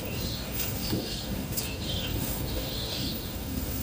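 A person eating rice and curry by hand: chewing a mouthful with soft wet clicks and smacks, then fingers mixing rice on the plate, over a steady background hiss.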